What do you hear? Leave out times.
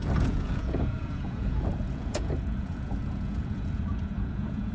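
A few knocks.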